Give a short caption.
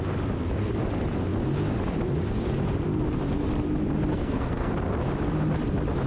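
Yamaha EX Sport WaveRunner's 1049 cc three-cylinder four-stroke TR-1 engine running steadily underway, with heavy wind buffeting the microphone and water rushing past the hull.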